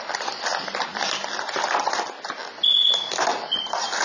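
Plastic headphone packaging being handled: a run of small clicks and rustles. About three seconds in there is a brief high tone, then a fainter one just after.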